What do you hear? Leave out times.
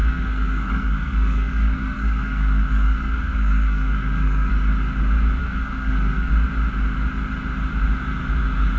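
Steady low rumble of a 2010 Honda CR-V, picked up by a camera on its bonnet: engine and wind noise on the microphone.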